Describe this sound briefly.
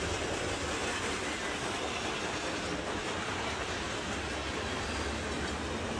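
Freight train led by two CN SD60F diesel locomotives.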